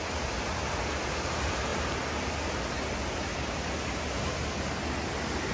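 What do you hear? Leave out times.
Jeongbang Waterfall pouring, a dense, steady rush of falling water.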